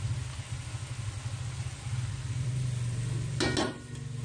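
Shrimp and tomato sautéing in a wok over a gas burner, sizzling softly over a steady low hum. About three and a half seconds in comes a loud metallic clatter as a pot is tipped against the wok to add the boiled jackfruit.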